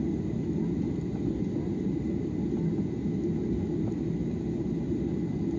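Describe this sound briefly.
Cabin noise of a Ryanair Boeing 737 taxiing: a steady low rumble from its jet engines at idle and the airframe rolling along the taxiway.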